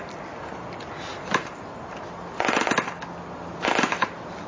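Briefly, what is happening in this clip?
1945 Rocket Victor .453 cu in spark-ignition model engine, a single-cylinder two-stroke, being flicked over by hand on its wooden propeller. It fires in short bursts.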